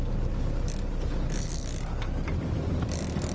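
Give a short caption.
Fishing boat's engine running steadily, with wind rumbling on the microphone.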